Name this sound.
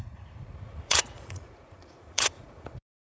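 camera shutter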